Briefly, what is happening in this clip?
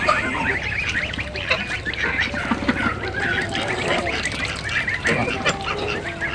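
A flock of Embden geese honking.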